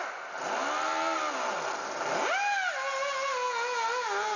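Pneumatic sanding-drum grinder whining as it grinds a ribbed reinforcing bar flat. Its pitch dips and recovers a few times under load, then holds fairly steady and drifts slowly lower near the end.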